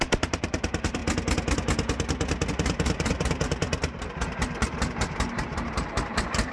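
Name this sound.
tractor engine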